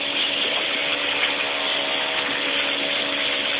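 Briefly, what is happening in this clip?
Small motorboat's engine running steadily while under way.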